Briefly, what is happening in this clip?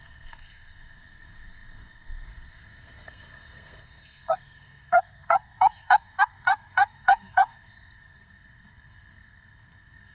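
Turkey yelping.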